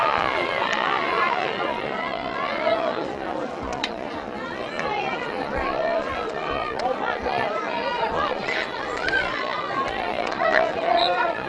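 Many overlapping voices of spectators and players shouting and calling out during field hockey play, with a few sharp clacks of sticks hitting the ball, one about three and a half seconds in and others near the end.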